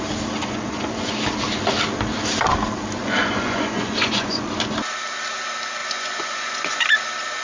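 A paper-and-card folder being handled and turned over on a craft mat: soft rustling with one sharp knock about a third of the way in, then a couple of light clicks near the end. The low background hum drops away suddenly after about five seconds.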